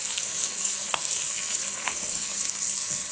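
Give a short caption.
Chopped garlic and green chillies sizzling in hot butter and oil in a kadai: a steady high hiss with a few small scattered pops.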